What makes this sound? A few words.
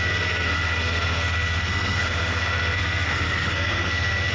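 hum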